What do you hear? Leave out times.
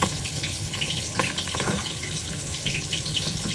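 Flour-dredged fish pieces frying in hot oil: a steady sizzle with scattered pops and crackles.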